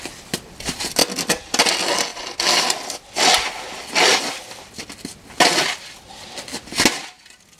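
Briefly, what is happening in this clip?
Snow shovel scraping and pushing wet, slushy snow across an asphalt driveway in repeated, uneven strokes.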